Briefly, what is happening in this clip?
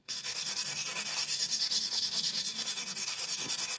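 A hand wire brush scrubs the rusted steel blade of a small masonry trowel with a rough scratching.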